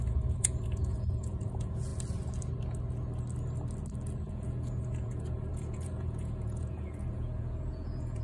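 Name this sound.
traffic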